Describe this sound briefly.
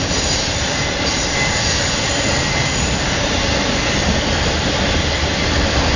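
Intermodal freight train passing close at speed, its trailers and containers riding on flatcars: a loud steady rumble of steel wheels on rail.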